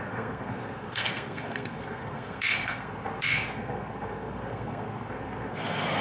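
Long-nosed lighter clicked three times. Near the end the match heads packed in the bottle's neck catch and flare with a hiss that grows louder.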